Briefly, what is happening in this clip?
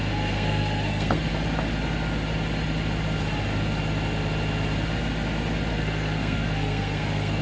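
LS XR3135 compact tractor's diesel engine running steadily while its backhoe lifts a dirt-packed stump, with a few faint knocks.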